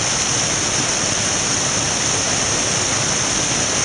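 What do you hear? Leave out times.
Waterfall pouring down a rock face and crashing into churning water below: a loud, steady rush with a strong hiss.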